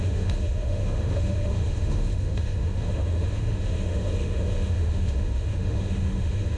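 Wind buffeting an action camera's microphone on a moving bicycle, with tyre rumble on tarmac: a loud, steady, deep rumble.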